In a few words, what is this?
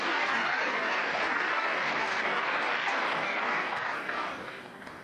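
audience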